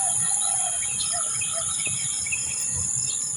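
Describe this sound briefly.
Steady high-pitched chorus of insects, crickets by the sound of it, droning without a break, with a bird giving short calls now and then.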